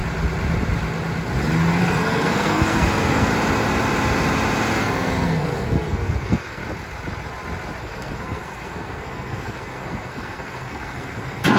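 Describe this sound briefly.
New Holland T6.175 tractor's six-cylinder diesel engine running steadily.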